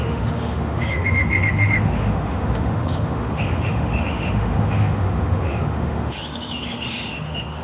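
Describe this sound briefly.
Outdoor ambience.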